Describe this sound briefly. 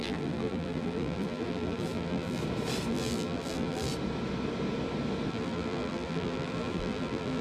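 Steady whirring of a fan or small motor with a faint constant tone, with short sharp clicks now and then.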